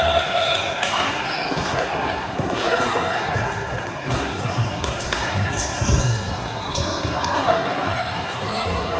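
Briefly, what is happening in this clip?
Indoor volleyball play in a large echoing hall: players' voices calling out, the ball being served and struck, and short sneaker squeaks on the hardwood court.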